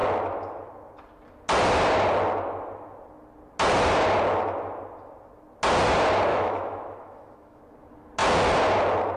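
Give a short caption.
Eight 9mm pistol shots from a Springfield Armory XD-E 3.3, fired at a slow, deliberate pace.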